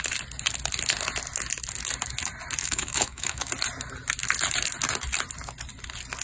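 Clear plastic shrink-wrap around a deck of trading cards crinkling and crackling in irregular sharp clicks as fingers pick at it to tear it open.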